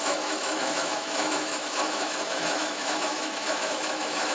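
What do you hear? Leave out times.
Horizontal metal-cutting band saw running steadily, its blade cutting through square steel tubing.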